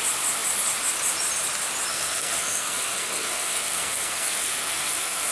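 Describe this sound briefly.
Steady, high-pitched chorus of insects shrilling in dry bush.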